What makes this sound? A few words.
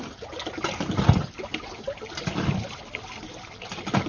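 hoe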